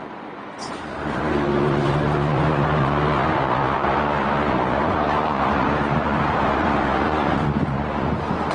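Steady rumble of a motor vehicle running, with road or traffic noise, that sets in suddenly about half a second in.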